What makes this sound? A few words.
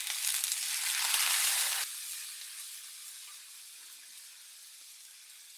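frying oil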